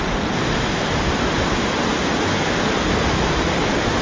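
River water rushing steadily through a narrow rock gorge, an even, unbroken roar of rapids.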